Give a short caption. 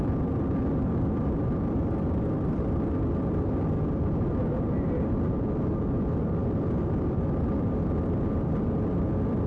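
Loud, steady engine, wind and tyre noise inside a police patrol car driving at about 134 mph, with several steady droning tones.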